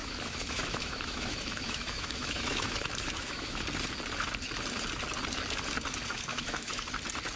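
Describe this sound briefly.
Mountain bike rolling down a rocky dirt trail, heard from a camera on the rider's bike: steady wind rush on the microphone with tyre rumble and frequent rattling clicks as the bike bounces over rocks and roots.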